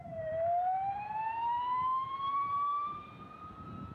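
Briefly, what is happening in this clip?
Slow wailing siren on a course car with a roof light bar.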